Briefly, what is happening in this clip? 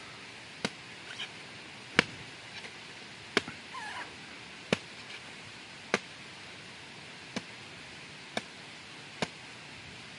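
Machete blade chopping into a husked, sprouted coconut.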